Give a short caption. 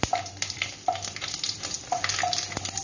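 Whole spices for a tempering (cumin seeds, bay leaf, dried red chilli, clove, cardamom, cinnamon) sizzling and crackling in hot oil in an aluminium kadai.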